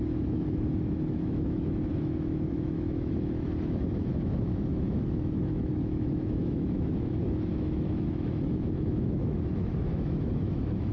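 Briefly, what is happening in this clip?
Yamaha TW200's 196cc single-cylinder four-stroke engine running steadily at cruising speed while riding, mixed with loud low rushing wind and road noise. The engine note dips slightly in pitch a couple of times as the throttle eases.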